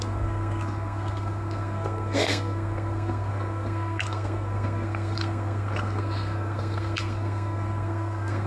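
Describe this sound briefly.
Close-miked chewing and small mouth clicks as a man eats prawn sushi, over a steady low hum.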